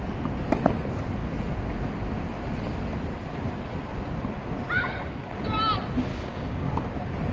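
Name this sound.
tennis ball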